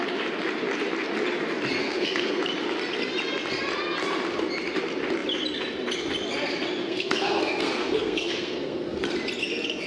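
Badminton doubles rally: sharp racket hits on the shuttlecock and repeated short squeaks of court shoes on the court mat, over the steady murmur of the hall.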